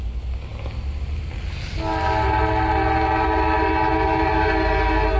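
Diesel freight locomotive's air horn sounding one long chord of several notes about two seconds in, held for about three seconds, over the low rumble of the approaching train.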